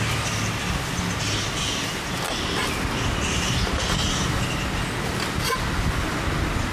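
A kitchen knife cutting through a whole deep-fried cauliflower on a stainless steel plate, the blade clicking sharply against the steel twice, about three seconds apart, the second click ringing briefly. A steady low hum runs underneath.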